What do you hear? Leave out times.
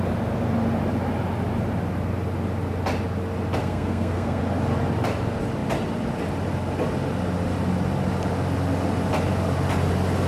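Passing train: a DD51 diesel-hydraulic locomotive's engine sound, deep enough to be felt in the gut, gives way to 35-series passenger coaches rolling steadily past.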